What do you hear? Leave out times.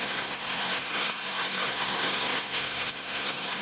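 A steady hum.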